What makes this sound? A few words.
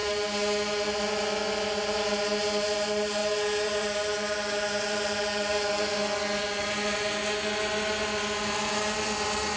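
drone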